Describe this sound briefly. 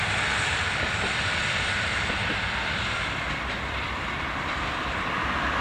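Single-car diesel railcar running along the line.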